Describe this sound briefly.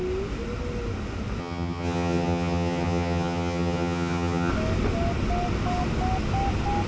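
Glider variometer beeping, sounding vertical speed with a tone that rises and falls in pitch.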